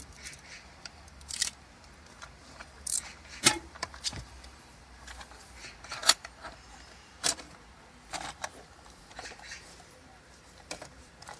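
Scattered clicks, taps and rustles of a plastic tablet mount being handled as tape is pressed onto its base and the base is slid into a car's cassette deck slot. Two sharper clicks stand out, about three and a half and six seconds in.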